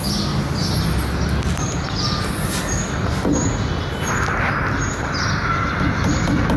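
Birds chirping in the background, with an occasional single knock. Near the end, rapid light hammer taps begin, driving a nail to fix a plastic pipe saddle to a wall.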